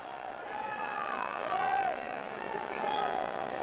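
Arena crowd noise: a dense wash of many voices, with single shouts calling out above it, one clear call near the middle.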